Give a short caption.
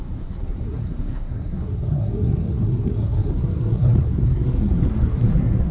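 Steady low rumble of a moving road vehicle heard from on board, with an engine note that rises and falls a few times.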